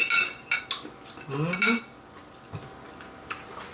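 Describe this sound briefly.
A metal fork clinking and scraping against a plate in a scatter of short, light clinks.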